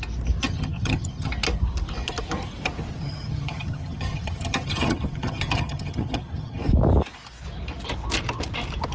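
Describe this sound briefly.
Scattered metallic clicks and clinks of hand tools, a small ratchet with extension and socket, being worked against metal under a scooter, over a steady low rumble.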